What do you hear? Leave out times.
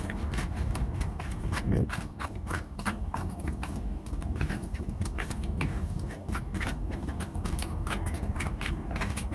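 Wooden spatula stirring crab pieces in a thick curry sauce in a pan: irregular clicks and scrapes of shell and spatula against the pan, over a steady low rumble.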